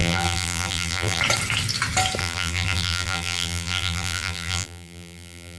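Oil sizzling and crackling in a nonstick frying pan as small chopped pieces fry in it, a dense run of fine pops that cuts off suddenly about five seconds in.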